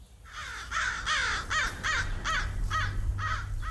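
A bird calling a fast run of about nine loud, harsh calls, roughly three a second, starting about half a second in.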